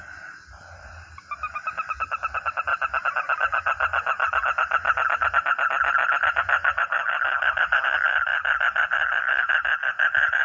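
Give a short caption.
A frog or toad calling: a few short notes.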